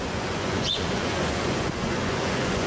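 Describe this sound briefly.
Steady rushing wind noise on the microphone.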